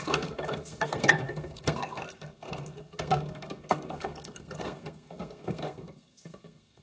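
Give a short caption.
Kitchen tap running into a stainless steel sink filling with soapy water.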